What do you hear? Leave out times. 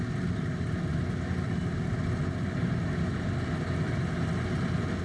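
Kubota DC93 combine harvester's diesel engine and threshing machinery running steadily under load as it cuts rice.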